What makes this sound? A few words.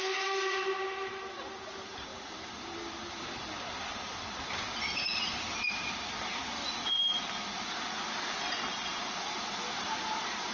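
steam locomotive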